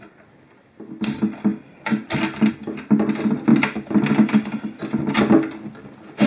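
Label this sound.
wire handling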